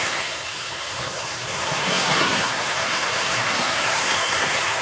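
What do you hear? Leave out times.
Ocean waves washing on a shore.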